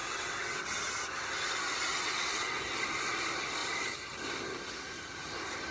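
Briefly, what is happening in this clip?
Oxy-fuel cutting torch flame hissing steadily while it preheats the steel forklift fork for cutting.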